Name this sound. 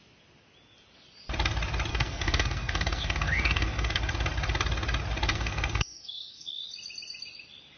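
engine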